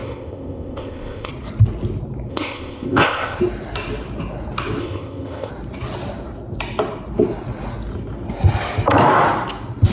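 Hex key clicking and clinking on the metal adapter screws of a modular below-knee prosthesis as they are tightened, with knocks from the pylon and socket being handled. There is a dull thump about two seconds in and the loudest clatter near the end.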